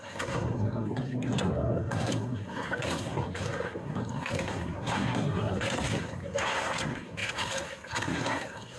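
Sea water slapping and splashing irregularly against the wooden hull and outrigger of a small drifting boat.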